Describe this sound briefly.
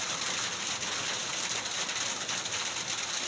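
Heavy hailstorm: hailstones and rain pelting down onto a road and the ground around it, a loud, steady, dense patter of countless small impacts.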